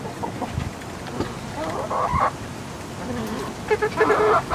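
Domestic hens clucking, with a short call about two seconds in and a longer run of calls about three and a half seconds in.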